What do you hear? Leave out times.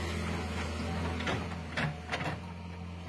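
Kobelco SK120-1 hydraulic excavator's diesel engine running steadily under working load as the arm digs and swings, its pitch rising and falling with the hydraulic demand.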